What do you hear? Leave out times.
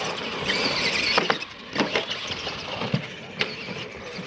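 Electric RC monster trucks of the retro Clod class racing on dirt.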